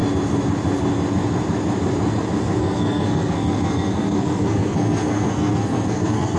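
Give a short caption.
Siemens Combino Plus tram running along the line: a steady rolling rumble of wheels on rail, with a faint traction-motor tone that climbs slowly in pitch as it gathers speed.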